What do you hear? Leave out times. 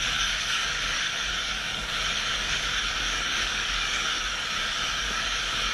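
Wind rushing over a motorcycle rider's helmet-mounted action camera at highway speed.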